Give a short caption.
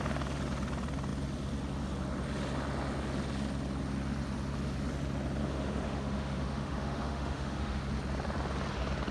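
Airbus H125 single-engine helicopter hovering, its turbine and rotor running steadily.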